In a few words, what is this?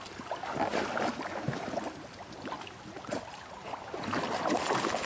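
water splashing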